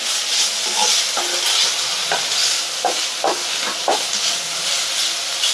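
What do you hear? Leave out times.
Wooden spatula stirring and scraping minced mutton in a non-stick frying pan, with steady sizzling as the mince fries until its liquid cooks off, and a string of light knocks of the spatula against the pan.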